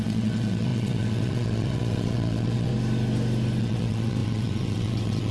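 Steady, loud, low mechanical drone of a running engine-like machine, unchanging throughout.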